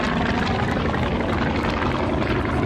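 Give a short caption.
Polikarpov I-16 fighter's nine-cylinder radial engine and propeller, running at power as the plane flies past overhead.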